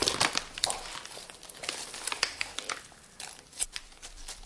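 Caramel popcorn crackling and crinkling as handfuls are scattered and pressed by hand onto a cream-topped pie: a dense run of dry crackles that thins to a few separate ones near the end.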